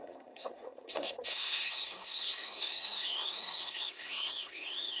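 Cordless drill boring into a thick wooden slab, its whine wavering up and down in pitch as the bit bites. It starts about one and a half seconds in and stops just before the end.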